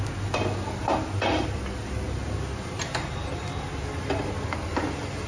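A handful of sharp clinks and knocks of utensils on a non-stick frying pan, a wooden spatula working under the edge of a cooking chilla, the two loudest a little over half a second in, over a low steady hum.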